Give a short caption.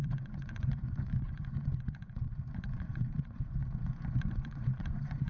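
Mountain bike rolling over a dirt singletrack: steady low rumble of wind and tyres on the camera.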